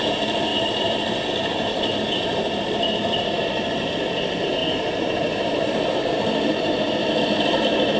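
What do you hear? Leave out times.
Steady underwater background noise picked up through a seabed camera's housing, a continuous mechanical hum with no breaks or distinct events.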